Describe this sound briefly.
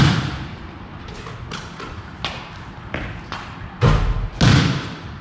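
A basketball bouncing on a concrete court, with about five heavy thuds and some lighter knocks. Each thud echoes off the surrounding walls and roof.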